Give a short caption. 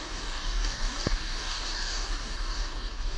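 Whitewater rapids rushing and splashing around a kayak, heard close at water level, with a constant low rumble on the microphone.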